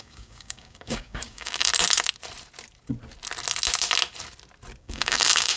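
Crunchy slime packed with foam beads being squeezed and folded by hand: three bursts of dense crackling, about a second and a half apart, with a few small clicks between them.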